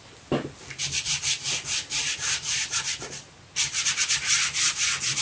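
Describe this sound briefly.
Fingers rubbing chalk pastel into paper to blend it.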